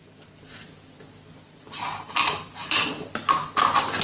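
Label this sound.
spoon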